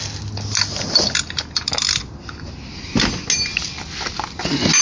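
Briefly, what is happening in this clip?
Metal hand tools clinking and clattering, several knocks ringing on briefly, as a wrench and socket are handled and fitted onto a canister-style oil filter housing to loosen it.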